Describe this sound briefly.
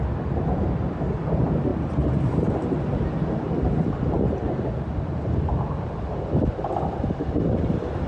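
Wind buffeting a phone's microphone outdoors: a continuous low rumble that swells and eases in gusts.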